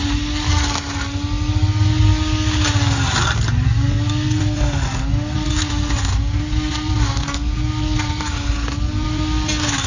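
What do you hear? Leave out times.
Cordless electric grass trimmer running at a steady high-pitched whine.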